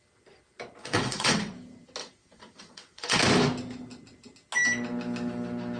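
Cuisinart microwave door opened and then shut with a sharp knock, followed by a single keypad beep about four and a half seconds in, after which the microwave starts running with a steady low hum.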